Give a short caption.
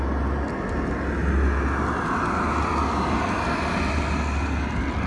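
G scale model train rolling past.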